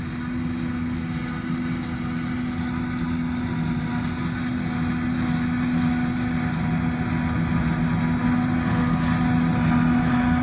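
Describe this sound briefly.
Claas self-propelled forage harvester running under load, its engine and cutterhead chopping crop and blowing it out of the spout. It is a steady drone with a few held tones, growing louder as the machine approaches.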